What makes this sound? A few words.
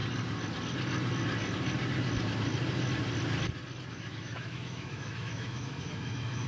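locomotive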